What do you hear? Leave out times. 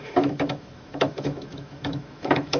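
Plastic ink cartridges being handled and pressed down into the carriage slots of an HP OfficeJet Pro 8020 inkjet printer: irregular clicks and knocks of plastic on plastic. A few sharper clicks.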